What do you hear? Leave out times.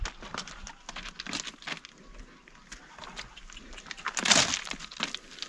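Irregular rustling and crackling with many small clicks and knocks.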